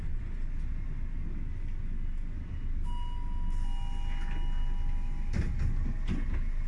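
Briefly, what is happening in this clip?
Inside a Jelcz M121MB city bus under way: the diesel engine and running gear rumble steadily.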